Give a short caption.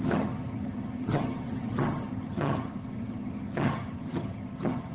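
Kitchen knife chopping cabbage on a plastic cutting board.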